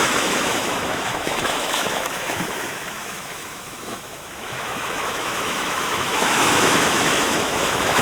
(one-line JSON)
{"title": "St.Peter's Pool, Delimara, Marsaxlokk, Malta - waves", "date": "2017-04-05 13:15:00", "description": "light waves at St.Peter's Pool, Delimara, Malta\n(SD702, AT BP4025)", "latitude": "35.83", "longitude": "14.56", "timezone": "Europe/Malta"}